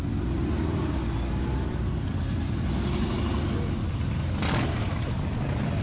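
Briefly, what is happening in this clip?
Motorcycle engines running as a group of bikes rides past, a heavy low drone with engine notes rising and falling as riders open and close the throttle.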